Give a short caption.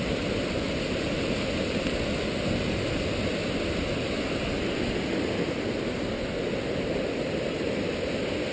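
A fast, rocky mountain stream rushing over boulders in white water: a steady, even rush of water.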